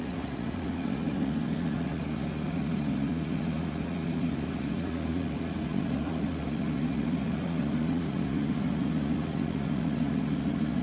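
2013 Porsche Boxster S's 3.4-litre flat-six engine idling with a steady low hum.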